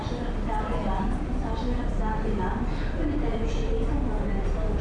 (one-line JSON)
{"title": "Khimki Sheremetyevo airport, Russia - Sheremetyevo airport part 1", "date": "2018-09-15 14:15:00", "description": "Soundscape of the Moscow Aeroflot airport Sheremetyevo. This field recording lets you travel freely in the airport, listening to the special sounds you can hear in this kind of place. Recorded without interruption on September 15, 2018, 14h15 to 15h15. Walking from the A terminal to the F terminal.", "latitude": "55.96", "longitude": "37.41", "altitude": "190", "timezone": "Europe/Moscow"}